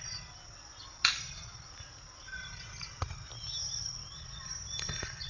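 Outdoor field ambience: a steady high-pitched insect drone over a low rumble on the microphone, with a few faint sharp clicks.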